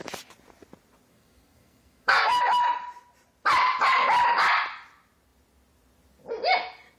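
Puppy barking: two drawn-out barks, the second over a second long, then two short ones.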